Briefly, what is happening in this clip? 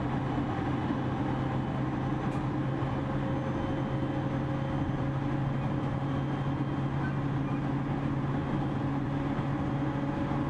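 JR East 701-series electric train heard from inside its motor car while running at speed.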